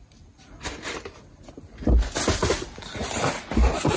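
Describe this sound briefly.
Cardboard shoe box being handled and opened.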